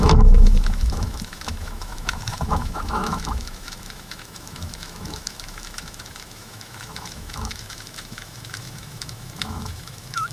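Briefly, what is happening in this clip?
Underwater knocks and taps from a speargun and its shaft being handled.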